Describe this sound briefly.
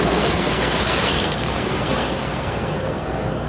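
Storm-driven waves surging and splashing against a seawall, with wind buffeting the microphone.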